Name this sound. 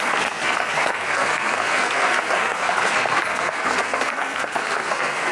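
applause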